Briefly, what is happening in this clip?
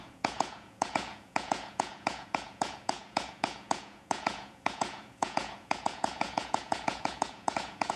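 Snare drum played with sticks: a steady pattern of double strokes, loud accents among softer notes, gradually speeding up until the strokes run close together.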